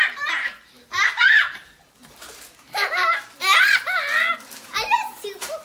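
Young boy laughing hard in several bursts while being tickled.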